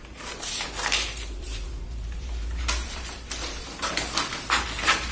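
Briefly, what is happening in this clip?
Large tailoring scissors cutting through stiff paper: a run of irregular crisp snips and crunches, with the paper rustling as the sheet is turned.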